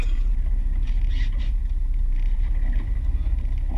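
Steady low rumble aboard a small fishing boat at sea, with faint voices under it.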